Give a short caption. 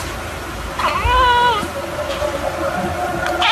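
Ginger long-haired kitten meowing.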